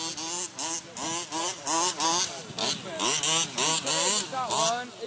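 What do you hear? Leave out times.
Small two-stroke petrol engine of a large-scale RC buggy, revved up and down over and over as it is driven.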